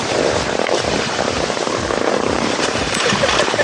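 Skis sliding over packed snow: a steady scraping hiss, with two faint clicks, about a second in and about three seconds in.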